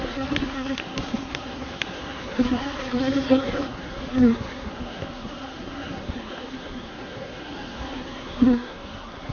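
Many honeybees buzzing at an open hive: a steady hum with a slightly wavering pitch.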